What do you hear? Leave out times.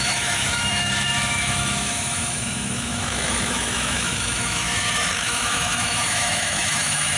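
Electric 700-size KDS RC helicopter hovering low.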